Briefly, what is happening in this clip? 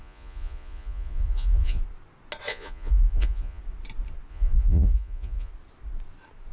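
Handling noise close to the microphone.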